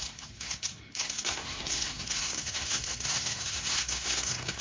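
Plastic mailer bag crinkling and tearing as it is cut open with a folding pocket knife, sparse for about the first second and then a near-continuous crackle.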